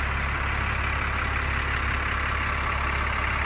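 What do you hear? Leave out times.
1992 GMC TopKick bucket truck's engine running steadily at idle, powering the hydraulic aerial boom as it is raised. A low drone with a steady hiss over it.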